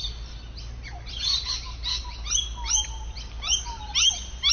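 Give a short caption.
Lorikeets calling in bursts of rapid, shrill, overlapping chirps, several birds at once.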